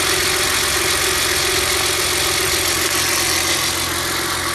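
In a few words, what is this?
car engine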